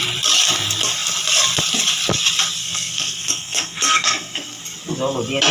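Metal spatula scraping and knocking around a metal kadai as onion-and-spice masala sizzles in oil, being stirred and fried down (kasha) until nearly done.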